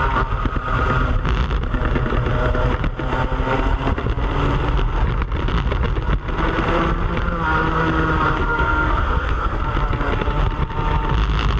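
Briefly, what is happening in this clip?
Racing kart's two-stroke engine heard onboard at race speed, revving up in long rising sweeps and dropping back again and again.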